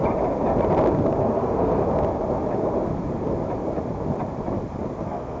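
Car driving over a rough dirt road, heard from inside: a steady rumble and rattle of tyres and body, easing a little in the second half.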